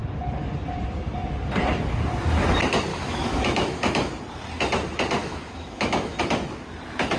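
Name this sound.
train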